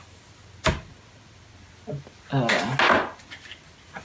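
Two sharp knocks of objects being handled on a tabletop, the second and louder one about three seconds in, during a short murmur of voice.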